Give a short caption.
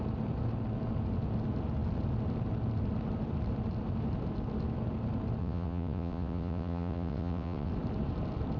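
Hubsan X4 Pro H109s quadcopter's motors and propellers whining steadily in flight, heard from on board over a low rumble.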